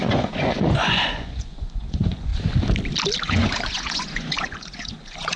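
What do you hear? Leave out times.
Water sloshing and splashing at the side of an inflatable boat as a small trout is released by hand, with scattered light knocks and rustles against the boat.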